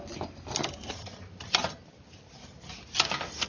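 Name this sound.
grill brush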